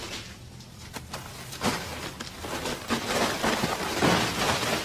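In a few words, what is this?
paper rustling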